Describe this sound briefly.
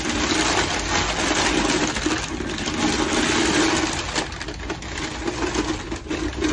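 Crumpled packing paper crackling and rustling without a break as it is pulled apart by hand to unwrap a porcelain piece.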